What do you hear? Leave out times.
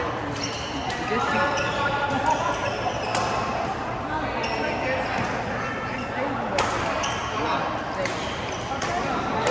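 Badminton rackets striking a shuttlecock in rallies: many sharp, short hits at irregular intervals, echoing in a large hall, over steady chatter of voices.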